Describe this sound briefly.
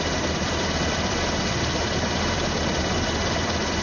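Loud, steady aircraft engine noise on a carrier flight deck.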